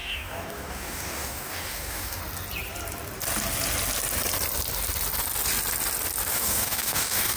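Water spraying onto a garden bed as it is watered. It comes in suddenly as a steady hiss about three seconds in, after a faint start, and grows a little louder.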